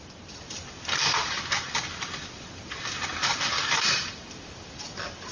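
LG BD550 Blu-ray drive mechanism clicking as it loads a disc: two sharp clicks about a second and a half and about three and a half seconds in, with a few lighter ticks between. The drive's disc clamp has just had its magnet reglued.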